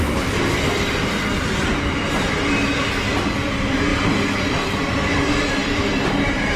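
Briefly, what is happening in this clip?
Freight train's intermodal container wagons rolling past: a steady rumble of steel wheels on rail.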